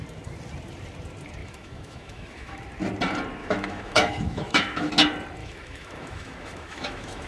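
A flat steel lifting tool knocking and clattering against a sheet-metal fire-pit tray: a quick run of sharp metal clanks, each with a short ring, about two and a half seconds in, and two lighter taps near the end.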